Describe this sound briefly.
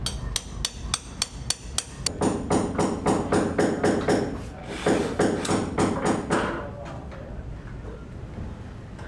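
Hand hammer blows.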